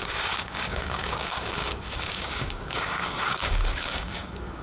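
Dry corn husks rustling and crackling as they are pulled by hand off a cob of popcorn maize, in a run of irregular short rips that die away near the end.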